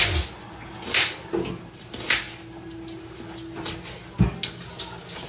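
A few sharp clicks and knocks, about four spread over six seconds, from objects being handled and set down in a kitchen. A faint steady hum comes in briefly midway.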